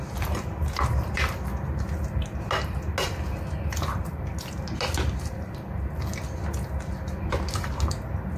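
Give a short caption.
A spoon knocking and scraping against a glass bowl while chicken pieces are stirred into a thick yogurt-spice marinade.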